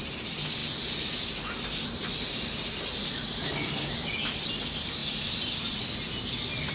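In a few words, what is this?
bird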